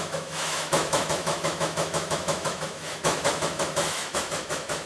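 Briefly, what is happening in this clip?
Trumpf TruMatic 3000R turret punch press punching holes in a steel sheet.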